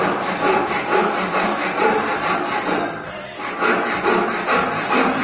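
Small hand saw cutting through the end of a cherry corner trim strip in quick back-and-forth strokes, with a brief pause about two and a half seconds in.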